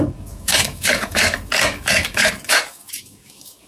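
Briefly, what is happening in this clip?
Hand-twisted pepper mill grinding pepper.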